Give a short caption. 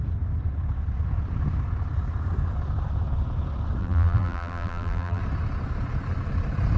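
A vehicle on the move.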